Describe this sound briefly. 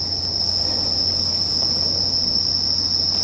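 Steady, high-pitched chirring of night insects, unbroken, with a low steady hum beneath.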